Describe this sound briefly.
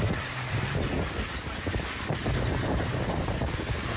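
Wind buffeting the microphone: a steady rushing noise broken by rough, crackling gusts, with a low hum that comes and goes underneath.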